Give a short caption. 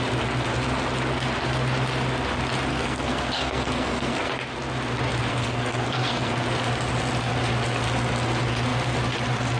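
Whole fish sizzling steadily in oil on the hot ridged plate of an electric griller, with a few short clicks scattered through.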